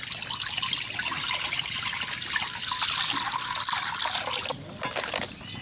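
Water poured in a steady stream into an empty metal kadai, splashing and filling the pan; the pouring stops near the end, followed by a few sharp knocks.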